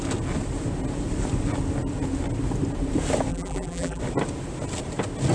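Car moving slowly over a rutted dirt track, heard from inside the cabin: a steady low engine and road rumble with a held hum, and a few knocks as it jolts over bumps, the loudest near the end.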